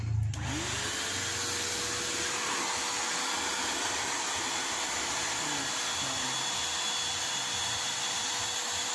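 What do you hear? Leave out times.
Vacuum cleaner modified to blow air through its hose, with its foam filter removed, switched on.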